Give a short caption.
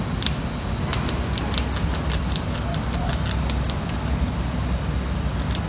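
Azara's agouti foraging in dry leaf litter.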